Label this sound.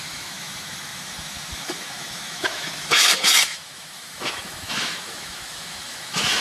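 water jet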